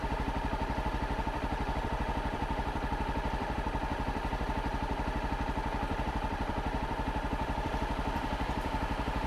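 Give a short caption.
Honda CRF dual-sport motorcycle's single-cylinder engine idling steadily while the bike stands still.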